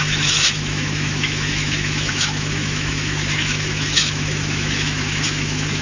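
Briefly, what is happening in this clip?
Water gushing and splashing through the central pipe and chamber of an Evolution Aqua Nexus 320 pond filter, steady throughout, over a low steady hum.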